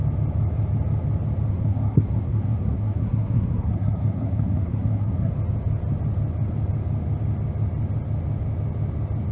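The fire truck's Cummins ISM 10.8-litre inline-six diesel engine idling with a steady low rumble, with one short sharp knock about two seconds in.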